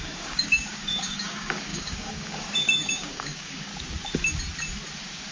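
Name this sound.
ambient outdoor sounds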